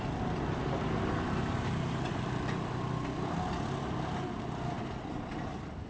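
Diesel engine of a self-loader flatbed truck running at low speed as the truck creeps slowly around a tight bend; a steady engine note that eases slightly near the end.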